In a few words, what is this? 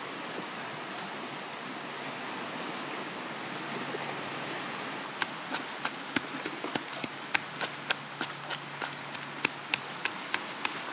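boiling water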